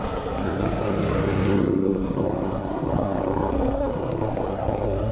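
Triumph Vitesse 2-litre straight-six engine running on the road with the top down, heard over wind rush. The engine note eases slightly over the first two seconds, as the wind noise drops, then holds steady.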